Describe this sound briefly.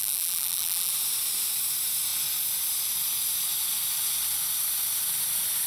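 1924 Wee Georgie Wood narrow-gauge steam locomotive hissing steadily with escaping steam as it edges forward.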